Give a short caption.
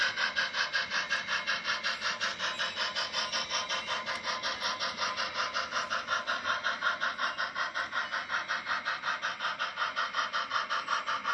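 On30 model steam locomotive's sound system chuffing in a fast, even rhythm as the engine runs steadily.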